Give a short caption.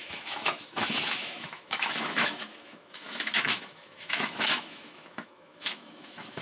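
Hands handling small plastic boxes and tubs on a workbench.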